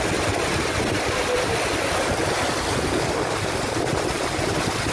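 Wind buffeting the microphone over a steady hiss of rain falling on a flooded quay.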